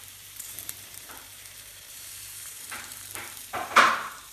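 Mini pancakes of flour-and-milk batter sizzling faintly in a hot frying pan. About four seconds in comes a brief, louder rush of noise as a spoonful of batter goes to the pan.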